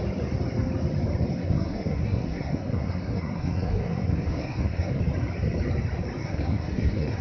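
EH200 twin-section DC electric freight locomotive running at a standstill or crawl, its cooling blowers and traction equipment giving a steady low rumble.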